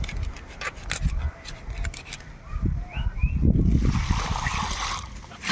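A knife cracking and scraping through the hard shell of a large sea crab, a run of sharp clicks and snaps over a low rumble of wind on the microphone. About three and a half seconds in comes a loud thump, then a second and a half of rushing, splashing noise.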